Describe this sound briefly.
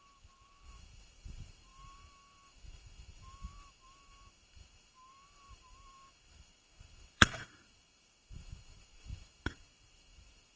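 A thin whistle in short repeated phrases at one pitch.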